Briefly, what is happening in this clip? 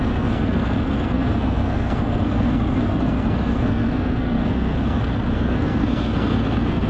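ATV (four-wheeler) engine running steadily under way as it is driven across a field, with a constant drone and low rumble.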